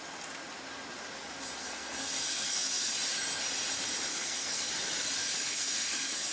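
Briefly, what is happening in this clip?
VIA Rail P42 Genesis diesel locomotive and its LRC passenger cars rolling slowly past on approach tracks. The engine runs steadily while the wheels squeal and click over the rails and switches.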